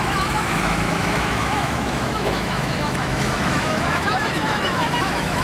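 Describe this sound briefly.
Several voices talking and laughing over one another, against a steady background rumble of road traffic.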